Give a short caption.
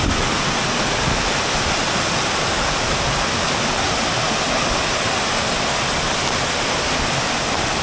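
Mountain stream rushing and splashing steadily over rocks and small cascades.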